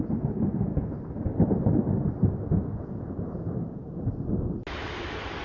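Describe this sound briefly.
Thunder rumbling: a long, low, crackling rumble that slowly fades.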